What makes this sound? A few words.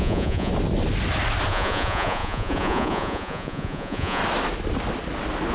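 wind and snow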